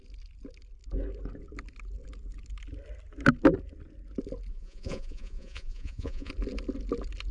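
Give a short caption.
Muffled underwater water noise around a diver's camera: sloshing and gurgling with a low rumble and scattered clicks.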